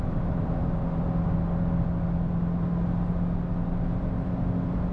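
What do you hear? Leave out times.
Nissan 350Z's 3.5-litre V6 with an aftermarket exhaust, heard from inside the cabin at full throttle under automatic kickdown. The engine note climbs steadily.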